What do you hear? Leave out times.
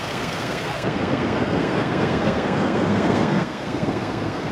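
A small creek running and splashing over rocks.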